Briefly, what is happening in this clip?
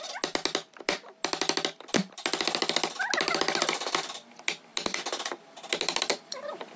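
Wood chisel cutting a joint into a clamped wooden block: rapid runs of sharp taps in short bursts, with brief pauses between them.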